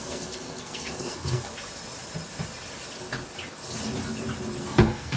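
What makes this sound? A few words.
kitchen tap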